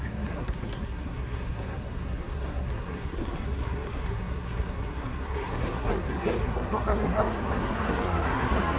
Rue du trone, Ixelles - Rue du trône
In the street, Zoom H6